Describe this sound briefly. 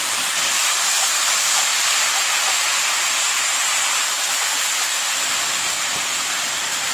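Marinated beef and sliced vegetables sizzling as they are stir-fried in a hot wok and turned with a wooden spatula.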